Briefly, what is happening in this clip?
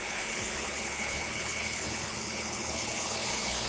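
Electric air pump running steadily as it inflates a plastic paddling pool.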